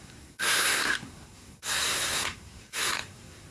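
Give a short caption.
Cordless drill/driver running in short bursts as it backs screws out of a shop vac's motor head.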